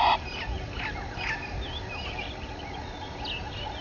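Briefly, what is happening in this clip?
Helmeted guineafowl calling: harsh, rapidly repeated cackling notes.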